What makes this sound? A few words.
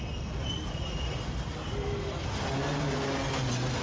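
freight train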